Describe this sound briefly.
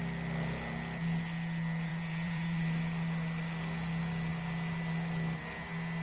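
DeWalt 660 cutout tool turning a single-flute bit at about 10,000 RPM, slotting a deep cut in pine on a CNC machine. There is a steady high motor whine and a low buzz from the cutter in the wood, which drops out briefly a few times. A PID speed controller holds the router's speed steady under this heavy load, which would otherwise bog it down.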